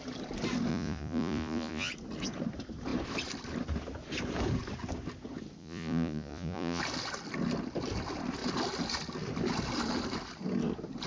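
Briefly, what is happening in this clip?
Wind and water noise aboard a small boat at sea, with wind buffeting the action camera's microphone in uneven gusts.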